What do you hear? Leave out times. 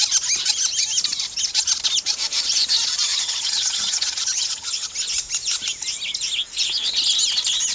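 Weaver birds chattering: many fast, overlapping high chirps and buzzy trills from several birds.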